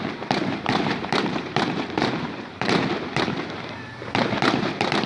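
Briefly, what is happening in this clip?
A fireworks display.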